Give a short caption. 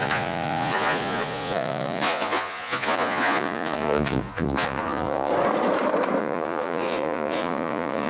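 Skateboard wheels rolling on concrete, with sharp clacks of the board popping and landing now and then.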